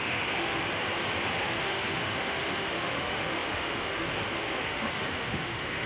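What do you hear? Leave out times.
Airbus A330-300's jet engines running steadily at low taxi thrust as the airliner rolls slowly onto the runway and lines up, before its takeoff run.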